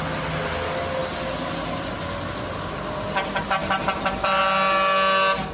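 Heavy truck engines running on a climb, then a quick run of short air-horn toots about three seconds in, followed by one long air-horn blast of about a second.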